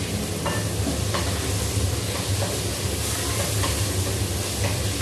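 Aromatics sizzling as they sauté in a stainless steel wok over a gas burner, stirred with a wooden spatula that taps the pan lightly a few times.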